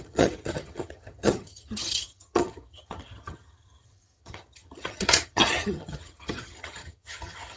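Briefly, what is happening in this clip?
A thin paperboard box being pulled apart at its glued seams, flattened and handled on a wooden tabletop. It makes a run of irregular crackles, knocks and scrapes.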